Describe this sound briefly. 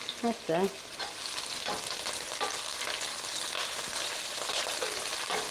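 Chopped onion and garlic frying in olive oil in a skillet.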